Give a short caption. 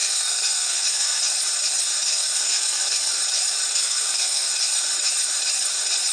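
Stuart Victoria single-cylinder horizontal model steam engine running on compressed air, its exhaust giving a steady, fast, hissy chuffing.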